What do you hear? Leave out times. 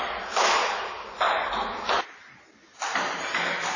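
Table tennis rally: the celluloid ball struck sharply back and forth off rubber paddles and the table, each hit ringing out in a large hall.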